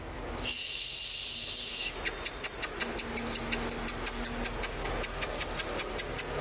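Sunbird calling: a harsh, hissing rasp lasting about a second and a half, then a long run of sharp ticks, about four or five a second.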